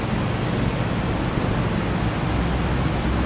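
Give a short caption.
City street traffic: steady road noise.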